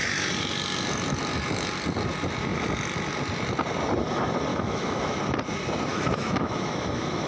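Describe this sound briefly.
Motorcycle engine running steadily while riding along a road, with wind rushing over the microphone.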